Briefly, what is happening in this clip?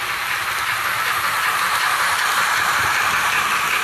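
Roco model passenger coaches rolling on the track, a steady rolling noise of metal wheels on rails.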